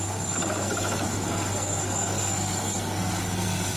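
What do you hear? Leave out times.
Borewell drilling rig's engine running steadily.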